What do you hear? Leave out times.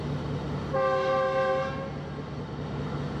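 GE GEU-20 diesel-electric locomotive's 12-cylinder GE 7FDL-12 prime mover running hard with a steady, fast chugging beat, heard close up from the cab side as the train gathers speed.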